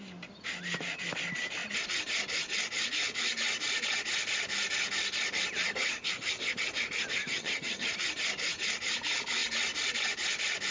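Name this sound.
wood scraping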